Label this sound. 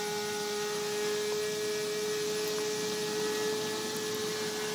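model airplane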